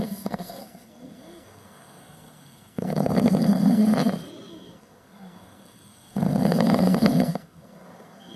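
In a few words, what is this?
snoring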